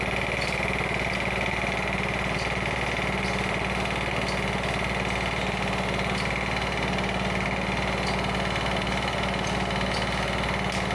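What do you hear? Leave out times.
Cine film projector running steadily: a motor and fan hum with a steady whine and faint regular ticks, and one sharper click late on.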